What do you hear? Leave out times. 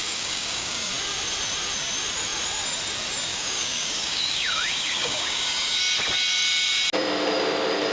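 Abrasive chop saw cutting through steel square tube, its cutting noise wavering in pitch as the blade bites.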